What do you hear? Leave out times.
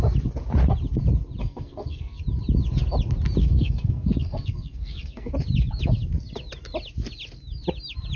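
Domestic chickens: chicks peep quickly and without a break, and hens give low clucks now and then.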